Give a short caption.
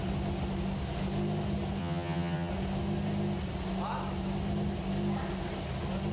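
A Toyota Supra's turbocharged 2JZ straight-six engine is started.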